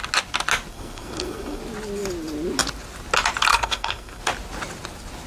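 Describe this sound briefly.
Plastic building bricks clicking as they are handled and pressed onto a studded baseplate, in several quick clusters of sharp clicks with short pauses between.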